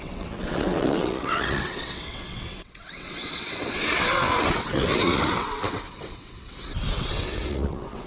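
Arrma Outcast 8S EXB RC car's brushless motor and drivetrain whining up and down in several bursts of throttle as it accelerates and slows across the grass, with wind buffeting the microphone.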